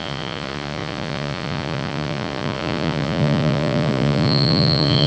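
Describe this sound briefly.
Metre-gauge Rhaetian Railway train running past on a curve, its wheels squealing in several high, shifting tones over the rumble of the coaches.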